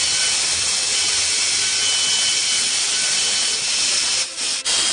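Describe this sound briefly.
CNC milling machine cutting an aluminum block with an end mill: a steady hissing cut with a thin high whine that comes and goes.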